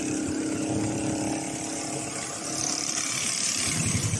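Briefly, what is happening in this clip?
Road traffic.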